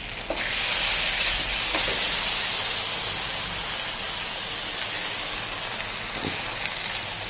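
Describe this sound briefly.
Mushrooms and onions with white sauce sizzling in a frying pan while a spatula stirs them.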